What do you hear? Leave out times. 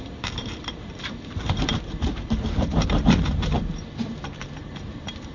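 Rolling pizza wheel cutting through a pizza's crisp, crunchy crust on a wooden peel, giving a run of small crackling clicks.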